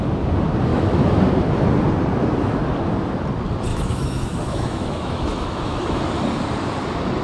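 Sea waves washing against the jetty's rocks, mixed with wind buffeting the microphone, swelling about one and a half seconds in. A single sharp click comes near the end.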